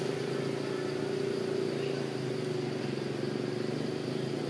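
A motor vehicle's engine running steadily, a low even hum that sets in at the start and stops near the end.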